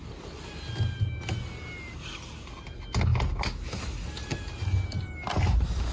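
Bumps and rubbing from a handheld phone against a window frame, with a sharp click about three and a half seconds in. Faint, high, drawn-out mews from a stray kitten fall slightly in pitch, once about half a second in and again about four and a half seconds in.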